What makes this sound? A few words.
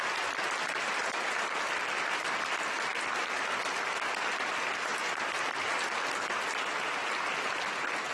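applause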